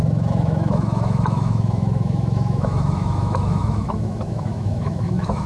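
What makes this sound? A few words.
engine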